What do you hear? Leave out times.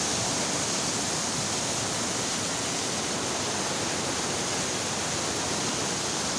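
Muddy floodwater of the swollen Neelum River rushing and churning past close by, a loud steady roar of turbulent water.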